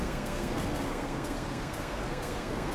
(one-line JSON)
{"title": "León, Guanajuato, Mexico - Afuera de Liverpool. Ahora parte del centro comercial y que antes era estacionamiento.", "date": "2022-06-15 14:11:00", "description": "Outside of Liverpool. Now part of the shopping center and was previously a parking lot.\nI made this recording on june 15th, 2022, at 2:11 p.m.\nI used a Tascam DR-05X with its built-in microphones and a Tascam WS-11 windshield.\nOriginal Recording:\nType: Stereo\nEsta grabación la hice el 15 de junio 2022 a las 14:11 horas.", "latitude": "21.16", "longitude": "-101.70", "altitude": "1827", "timezone": "America/Mexico_City"}